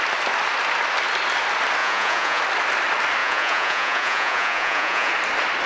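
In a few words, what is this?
applause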